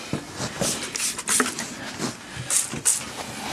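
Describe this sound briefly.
Knocks, bumps and fabric rustling as a soft-sided cat carrier is carried and jostled.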